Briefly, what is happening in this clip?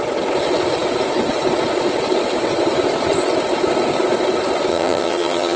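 Metal lathe running steadily while a carbide cutting tool turns a 1 mm undercut on a hydraulic pump part, to prepare it for metal spraying.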